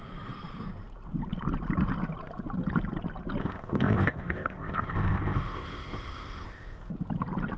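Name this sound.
scuba regulator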